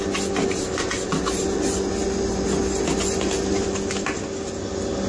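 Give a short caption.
Knife cutting through the crisp baked crust of a round Yemeni tea bread in a metal pan.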